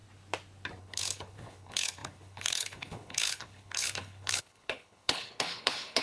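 Ratchet wrench clicking in short runs, one stroke after another about every two-thirds of a second, as it turns out the end-cap bolts of a Warn XD9000 winch motor. Near the end come a few sharp, separate metallic taps.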